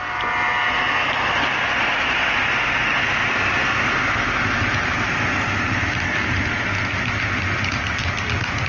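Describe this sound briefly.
A pair of HO-scale model diesel locomotives running past on the layout track.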